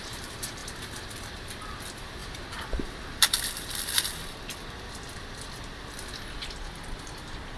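Low hiss and scattered light ticks of a small adjustable drip-line sprayer misting water onto wood-chip mulch and leaves, with a low thump about two and a half seconds in.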